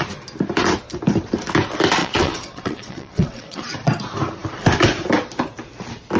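A cardboard shipping box and its packaging being opened and handled: irregular crinkling, scraping and sharp knocks of cardboard and plastic.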